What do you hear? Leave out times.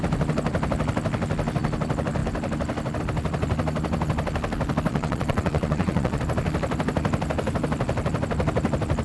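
Engine of a small off-road vehicle running steadily as it drives a rough dirt track, a fast rattling chug.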